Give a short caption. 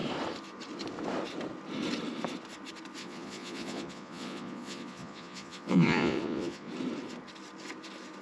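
Scraping and rustling of a jacket and tools, with small clicks, as the oil drain plug of a John Deere 6110 tractor is turned out with a socket on a long extension.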